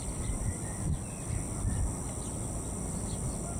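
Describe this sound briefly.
Trackside outdoor ambience: a steady high-pitched drone of insects, a constant low rumbling noise underneath, and a few faint bird chirps.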